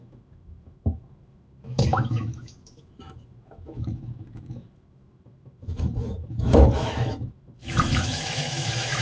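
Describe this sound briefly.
A large kitchen knife chopping through mackerel onto a wooden cutting board: a series of separate sharp chops, each cutting through the fish's backbone into the board.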